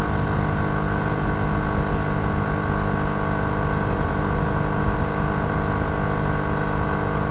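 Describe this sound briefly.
Yamaha XSR 125's single-cylinder four-stroke engine through its stock exhaust, heard from the rider's seat while riding.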